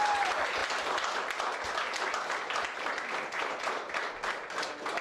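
A small crowd applauding, the clapping thinning out near the end.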